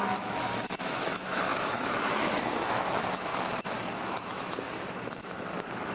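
Highway traffic going past: a rushing tyre-and-engine noise that swells twice as vehicles pass, with wind noise on the microphone.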